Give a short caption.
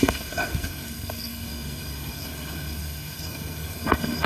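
A machete chopping into the hard, woody shell of a calabash-tree fruit (Crescentia cujete).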